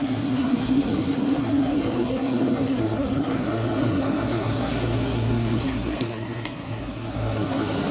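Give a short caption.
A pack of junior sprint cars racing on a dirt oval, their engines running together in a loud, steady drone.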